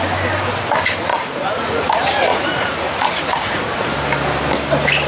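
Handball rally: the rubber ball smacking against open hands, the concrete wall and the pavement, about ten sharp, irregularly spaced smacks.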